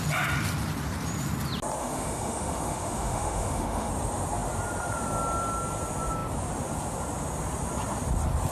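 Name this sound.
puppy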